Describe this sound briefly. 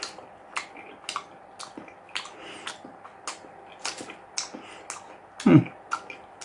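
A person chewing a mouthful of Subway sub sandwich up close.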